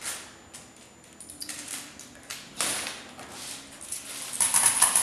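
Loose coins clinking and scraping as they are slid across a table and sorted by hand, in irregular handfuls, with a louder run of jingling near the end.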